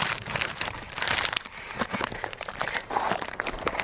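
A hand tool digging and prying into soil, roots and the papery comb of a ground-wasp nest: an irregular run of crunching, crackling and tearing.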